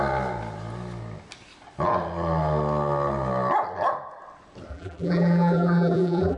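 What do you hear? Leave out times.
Young Labrador retriever growling and grumbling in three long, wavering bouts, a begging, submissive play-growl aimed at the older dog guarding the cup.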